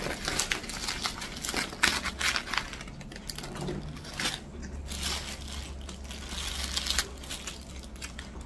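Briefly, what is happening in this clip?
A person chewing a mouthful of fried twisted doughnut (kkwabaegi), with soft irregular crunches and mouth clicks.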